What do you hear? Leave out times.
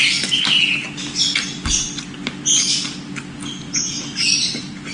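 Birds chirping in short repeated calls, mixed with frequent clinks of metal utensils against dishes, over a steady low hum.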